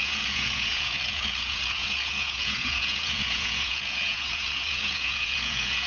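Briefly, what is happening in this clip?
Electric polisher with a Bauer foam buffing pad running steadily over a painted motorcycle fuel tank, heard as an even, high-pitched hiss in fast-forwarded footage.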